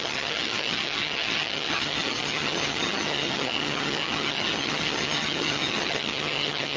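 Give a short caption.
Steam-hauled passenger train passing close below and running away down the line. The coaches' wheels click over the rail joints in repeated groups over a steady rumble, with a hiss of steam.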